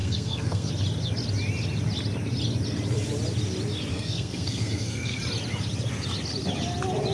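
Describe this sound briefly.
Outdoor ambience: many small birds chirping, with a few short calls here and there over a steady low hum.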